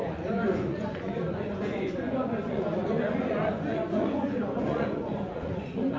Yangjae Dakjip(chicken center), interior noise, people eating & drinking
양재닭집, 내부 소음
서울, 대한민국